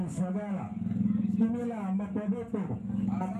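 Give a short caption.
Voices talking almost without a break, over a steady low hum.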